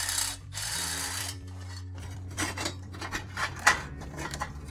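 Large stainless worm-drive hose clamp being worked around a catalytic converter's heat shield: two scraping slides of the metal band, then a run of quick, irregular metallic clicks, about three a second. Its sound is likened to a box of razor blades.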